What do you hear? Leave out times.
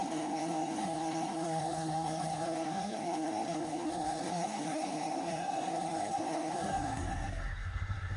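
Mil Mi-24 helicopter's twin turboshaft engines and rotor running, heard from a camera mounted on the airframe as a steady whine with several held tones.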